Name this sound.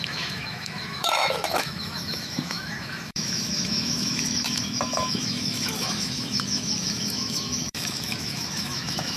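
spoon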